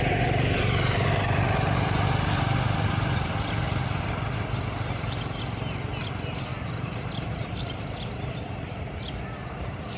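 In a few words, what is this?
vehicle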